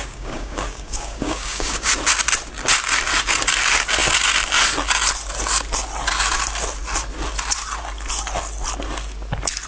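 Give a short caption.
Mouth crunching and chewing shaved ice topped with green powder, close to a clip-on microphone: many quick, crisp crunches and crackles. A steady low hum sits underneath.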